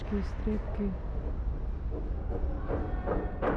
Paul-Thiede Ufer, Mitte, Berlin, Germany - rubbish site with constructions all around
spoken words, construction works, river Spree in dark blue brown with few unhealthy pale gray foam islands floating slowly, along with fallen dry leaves of early autumn ...
Sonopoetic paths Berlin